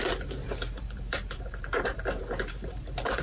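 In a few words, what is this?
handbag hardware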